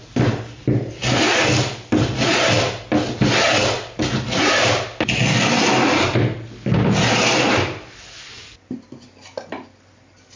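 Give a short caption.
Woodworking tool sounds in sequence on walnut.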